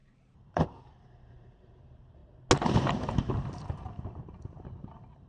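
Firework mortar going off: a sharp bang about a second in, then a louder explosion nearly two seconds later, followed by crackling that dies away over about two seconds.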